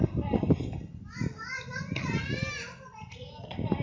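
Children's voices calling and playing, high and rising and falling in pitch, loudest in the middle. A few short sharp clicks, mostly in the first second and again near the end, come from plastic checkers pieces being set down on a board.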